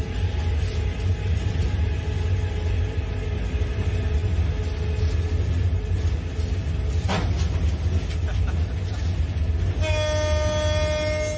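Steady low rumble of a locomotive running, heard from its cab. A sharp knock comes about seven seconds in, and near the end the locomotive's horn sounds one blast of about two seconds.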